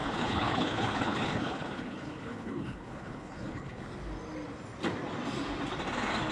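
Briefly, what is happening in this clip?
Diesel tractor-trailer truck running while it manoeuvres a shipping container.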